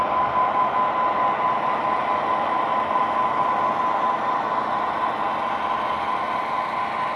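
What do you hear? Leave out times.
Model diesel locomotives' onboard sound decoders playing a diesel engine running steadily through small speakers, mixed with the hum of the running train.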